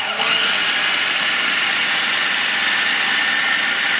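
Food processor motor running steadily with a steady whine as its blade chops and mashes a bowlful of roasted cauliflower, turnips and onions. There is a brief dip about half a second in.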